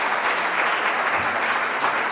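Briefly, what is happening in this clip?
An audience applauding steadily: many hands clapping together after a lecture.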